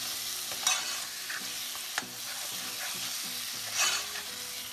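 Potato chunks sizzling in hot tomato-onion masala as they are stir-fried, a metal spoon scraping against the aluminium pot with a few louder strokes.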